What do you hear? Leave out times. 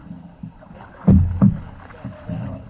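Hollow knocks on a canoe hull.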